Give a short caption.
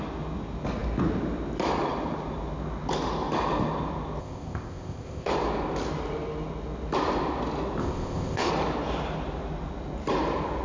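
A tennis rally.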